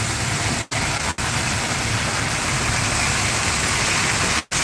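Breaded whole chicken frying in hot oil in a pan: a steady sizzle and crackle of bubbling oil while the chicken is lifted out with tongs. The sound cuts out for an instant twice about a second in and once near the end.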